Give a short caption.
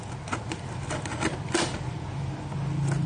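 A taped plastic parcel being cut open with scissors and handled: crinkling plastic wrap and tape, with scattered sharp snips and clicks.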